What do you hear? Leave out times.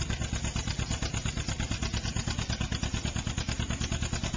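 Antique John Deere two-cylinder tractor engine pulling a weight-transfer sled under heavy load, its exhaust popping in a fast, even beat.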